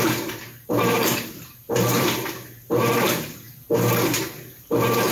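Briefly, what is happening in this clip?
GE belt-drive top-load washing machine agitating a load.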